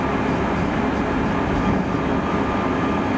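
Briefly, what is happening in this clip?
Meitetsu 3100 series electric train running, heard from inside the carriage: a steady rumble of wheels on rail at an even speed. A thin, high, steady whine comes and goes over it.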